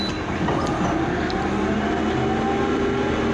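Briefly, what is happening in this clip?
Office multifunction copier starting a copy job: a couple of short beeps and clicks.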